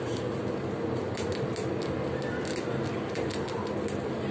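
Pet rat crunching hard food with its incisors: sharp, irregularly spaced crunches and clicks.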